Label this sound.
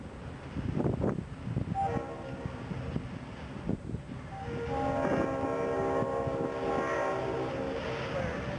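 train horn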